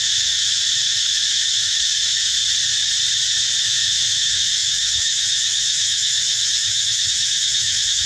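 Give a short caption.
Dense chorus of insects: a steady, high, unbroken buzzing drone.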